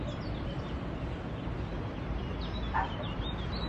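Small birds chirping over a steady low outdoor rumble, with one louder, lower call about three seconds in.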